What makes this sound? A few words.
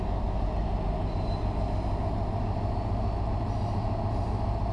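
diesel locomotive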